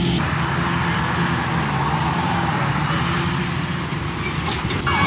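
Steady engine hum mixed with road traffic. About five seconds in a siren starts up, its pitch sweeping rapidly up and down.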